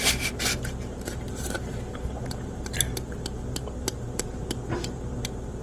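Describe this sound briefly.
Metal spice tin being handled.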